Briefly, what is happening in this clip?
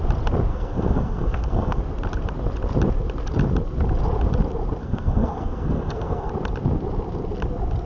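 Wind rushing over the microphone of a camera carried on a moving mountain bike, a steady low rumble, with frequent small knocks and rattles as the bike jolts over a rough dirt track.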